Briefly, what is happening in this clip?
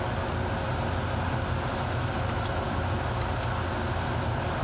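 Abplanalp through-feed surface grinder running steadily while dry grinding laminated steel E-cores fed through on its conveyor belt: a dense, unbroken mechanical drone with several steady hum tones that stays at one level throughout.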